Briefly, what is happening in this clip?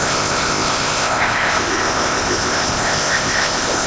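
Airbrush hissing steadily as it sprays primer onto a plastic scale model, run at about 2 bar (25 psi), with the steady hum of its compressor underneath.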